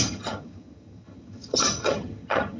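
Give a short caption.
Short scratchy scrapes of a pointed hand tool worked into the bolt holes of a wooden skateboard deck.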